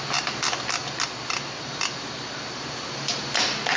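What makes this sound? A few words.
brake adjuster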